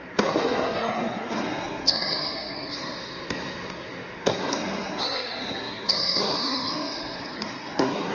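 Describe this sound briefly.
Tennis rally in a large echoing sports hall.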